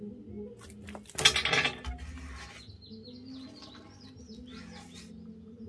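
A loud metallic clatter about a second in, from iron fire tools knocking against the firebox and cauldron of a wood-fired stove. Birds chirp a few times afterwards.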